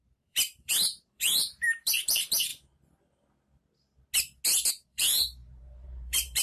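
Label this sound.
thrush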